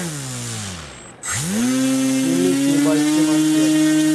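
A 2204 1400 kV brushless outrunner motor turning an 8x4 propeller on a thrust stand: its whine falls steadily in pitch as it spins down, nearly stops about one and a half seconds in, then rises sharply back to a steady high whine at full throttle.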